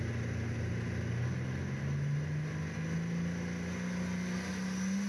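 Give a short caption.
Diesel pulling tractors under full load dragging a weight sled.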